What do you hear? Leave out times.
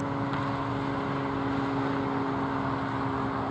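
Steady road-traffic noise from nearby roads.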